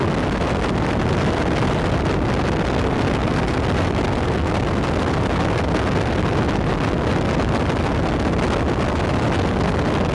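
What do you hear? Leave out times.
Motorboat running at speed across calm water: a steady, even rush of wind on the microphone over the sound of hull and outboard motor noise.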